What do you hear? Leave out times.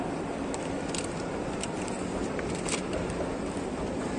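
Steady shopping-mall ambience: an even wash of crowd and building noise, with a few faint clicks.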